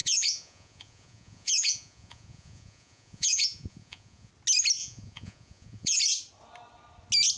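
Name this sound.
lovebird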